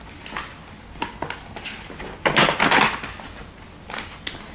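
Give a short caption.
Pages of a picture book being turned and handled: faint paper clicks.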